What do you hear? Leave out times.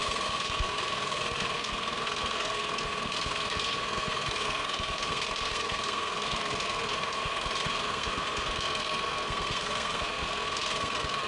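Home-movie film projector running: a steady mechanical clatter from the film transport, with a constant whine underneath.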